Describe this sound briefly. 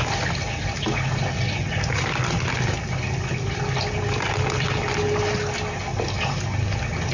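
Whitebait fish shallow-frying in hot oil in a pan: a steady sizzle broken by scattered sharp crackling pops.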